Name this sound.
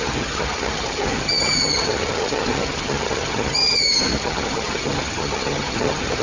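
bird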